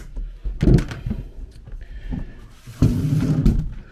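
Side cutters snipping the nylon 6.6 band of a hose clamp with a sharp click, then a thump about a second in. Near the end comes a stretch of rustling handling noise, closing on another click.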